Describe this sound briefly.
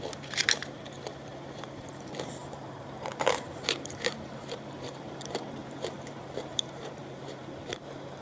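Close-miked eating: crunchy bites into hard grey lumps and chewing.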